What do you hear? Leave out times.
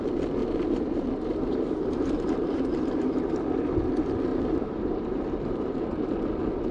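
Steady rushing wind and road noise from riding.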